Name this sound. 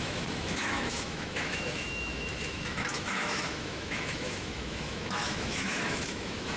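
plastic parts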